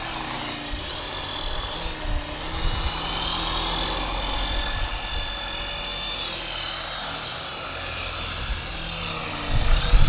Sound effects > Objects / House appliances
AERORadio-Blue Snowball Microhpnoe, CU Helicopter, RC, Start, Flying, Some Wind Noises, Shut Off Nicholas Judy TDC
An RC helicopter start, flying around with some muffled wind noises and shut off.
around, Blue-brand, Blue-Snowball, fly, helicopter, muffled, rc, shut-off, start, whoosh, wind